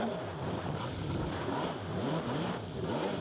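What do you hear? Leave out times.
Yamaha SuperJet stand-up jet ski engine running close by.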